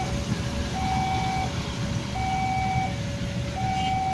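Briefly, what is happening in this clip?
Railway level-crossing warning alarm sounding a repeating high-low two-tone chime while a passenger train passes over the crossing.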